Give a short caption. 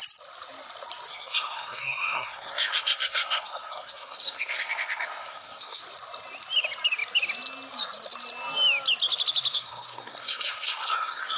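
Brown-chested jungle flycatcher (sikatan rimba dada coklat) singing a busy, varied string of short whistled phrases, chirps and rapid trills over the steady rush of a shallow stream.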